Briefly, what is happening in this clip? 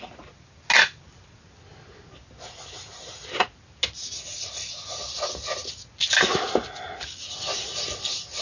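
An ink blending tool rubbed and dabbed across the edges of file-folder card strips: soft scuffing strokes.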